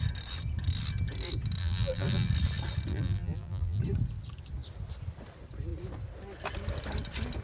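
Wind rumbling on the microphone, with faint mechanical clicking from a fishing reel as the line on a bent rod is wound in.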